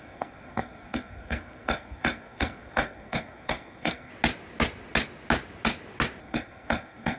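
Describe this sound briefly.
Hatchet chopping into a wooden spoon blank held on a wooden chopping block.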